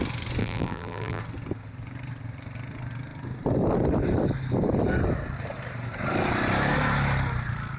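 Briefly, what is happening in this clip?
Quad bike (ATV) engines running and revving on sand slopes, rising and falling in pitch, with several louder stretches of noise.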